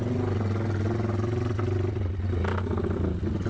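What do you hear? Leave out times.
Motorcycle fitted with an aftermarket racing exhaust, its engine running under throttle while riding through traffic.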